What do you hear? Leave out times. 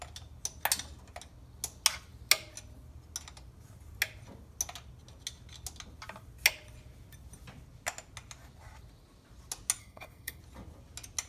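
Hand ratchet clicking in short, irregular runs as the thermostat housing bolts on a small-block Chevy 350 are run down, over a low steady hum.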